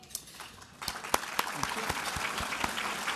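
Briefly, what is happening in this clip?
Audience applauding.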